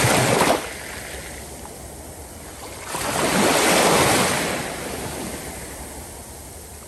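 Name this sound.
ocean waves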